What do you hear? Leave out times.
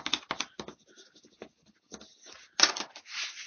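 Cardstock being handled, folded and pressed on a table: a run of rustles, scrapes and small taps of paper.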